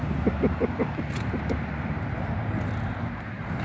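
Steady low rumble of nearby city road traffic, with a few faint short sounds in the first two seconds.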